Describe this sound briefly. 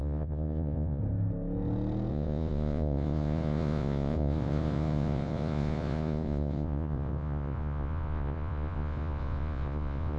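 Exhaust of an Audi RS6 (C8, 600 hp) with its twin-turbo 4.0 V8, heard from beside the tailpipe while the car drives.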